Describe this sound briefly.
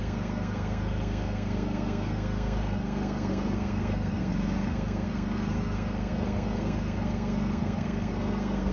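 Mini excavator's diesel engine running steadily under the operator's seat while the bucket digs. There is a constant low drone with a few faint clicks.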